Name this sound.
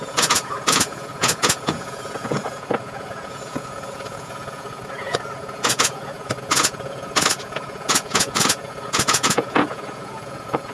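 nailing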